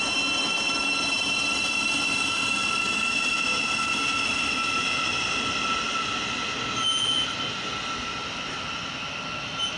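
Electric multiple-unit train moving away along the track, a steady high whine over rumbling wheels, slowly fading. A short high squeak about seven seconds in.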